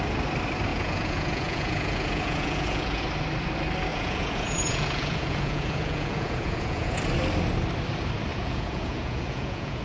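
Steady road traffic on a city street, with the low running of a large vehicle's engine passing close by.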